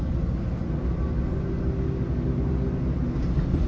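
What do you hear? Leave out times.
Inside the passenger cabin of a moving low-entry diesel city bus: the engine and drivetrain run steadily, with interior rattles.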